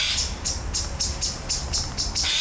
Maintenon, France - The jay
A jay fighting with a blackbird, in a rural landscape.
29 July 2016, ~08:00